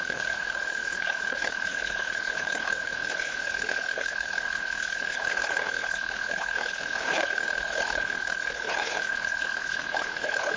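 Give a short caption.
Frog chorus: a steady, high-pitched trill held throughout, with irregular croaks scattered over it.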